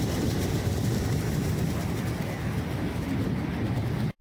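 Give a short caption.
Steady rush of Niagara's American Falls heard from the water at its base, with wind buffeting the microphone.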